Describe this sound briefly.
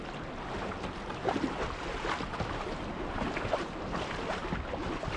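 Water splashing and trickling against a kayak's hull as it moves through calm sea, with many small splashes and drips over a rushing wash.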